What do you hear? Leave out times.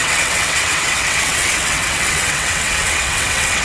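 OO gauge model trains running on the layout: a steady rolling rush of coach wheels on the track with a faint motor whine.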